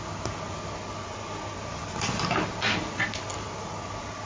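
Plastic K'nex connectors and rods clicking and rattling as they are handled and fitted together: a faint click about half a second in, then a short cluster of clicks and rustling in the middle, the loudest near three seconds in.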